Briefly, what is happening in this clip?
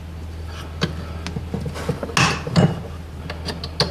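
Plastic wiring-harness connectors, one three-pin and one two-pin, being pushed onto a Club Car golf cart's new MCOR pedal sensor: small scattered plastic clicks and rattles.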